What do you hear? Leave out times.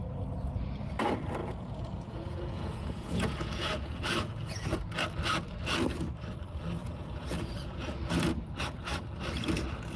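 Traxxas TRX-4 radio-controlled rock crawler working over rocks: irregular knocks, clicks and scrapes of its tyres and chassis against the stones, with a faint mechanical whir underneath.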